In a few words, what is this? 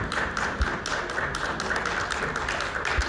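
applause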